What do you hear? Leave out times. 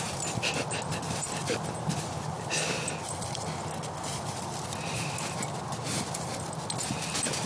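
A Weimaraner puppy digging in crusted snow: irregular crunching and scraping as its paws and snout break up icy chunks.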